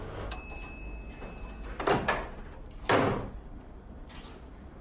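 Microwave oven beeping once, a steady high beep of about a second and a half as its heating cycle ends, followed by two short swishing sounds about a second apart.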